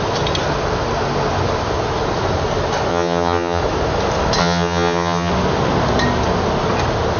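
Busy street-food stall ambience: a steady, loud hiss with a low rumble under it, broken by a few sharp clinks and knocks.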